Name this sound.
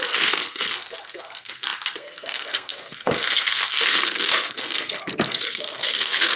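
pack wrapper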